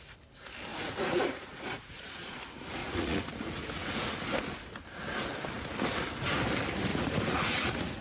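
Sleeping bag fabric rustling and swishing as a person shifts inside it and pulls it up around himself. There are uneven swishes throughout, with the loudest one near the end.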